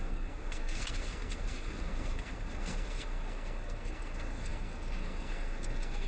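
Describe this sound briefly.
Car with a load of palm fruit driving slowly up a ramp under light throttle, heard from inside: a steady low engine and road rumble with a few scattered knocks.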